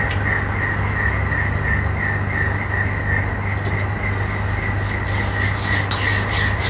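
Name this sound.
room tone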